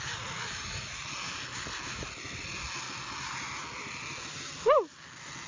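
Zipline trolley whirring along its cable with rushing wind. About four and a half seconds in comes a brief, loud cry falling in pitch.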